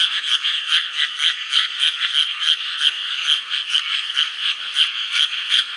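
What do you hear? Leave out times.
A dense chorus of many frogs calling at once, the spring breeding chorus: a steady, high-pitched din made of rapid, overlapping pulsed calls.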